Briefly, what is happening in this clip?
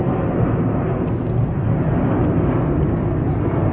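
Steady low rumbling outdoor noise with no distinct single event.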